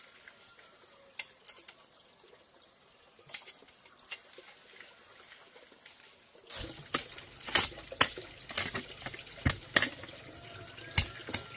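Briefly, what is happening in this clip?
Water splashing and dripping in many short, irregular splashes.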